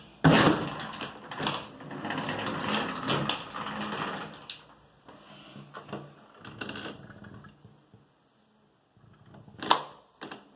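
A home elevator's folding plastic inner door is slid open with a rattling clatter lasting about four seconds. A few softer clicks follow, then two sharp latch clicks from the hinged outer door near the end.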